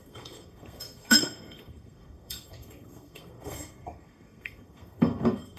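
Chopsticks and ceramic bowls clinking and tapping during a meal, with small eating sounds between. One sharp, ringing clink about a second in, and a louder short sound near the end.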